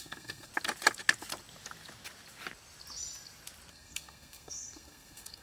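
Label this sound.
hands patting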